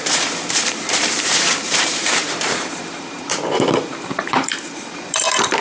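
Small plastic paint pots being handled on a desk: a few light clicks and knocks, with a short, louder clatter near the end.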